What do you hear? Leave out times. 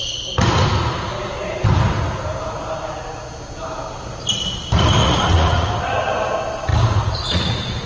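Indoor volleyball rally.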